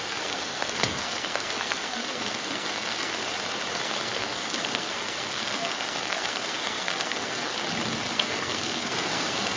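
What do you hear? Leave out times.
Steady rain falling on the station platform and tracks, an even hiss.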